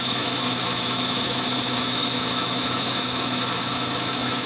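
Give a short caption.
Metal lathe turning a taper under power, its carriage fed by stepper-driven ball screws. The spindle runs steadily while the tool cuts metal, with a steady high whine over the running.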